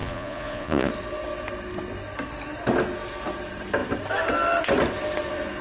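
Homemade electric airgun pump running: an electric motor cranks a hand pump with a steady hum, a knock at each stroke about once a second, and brief hisses of air.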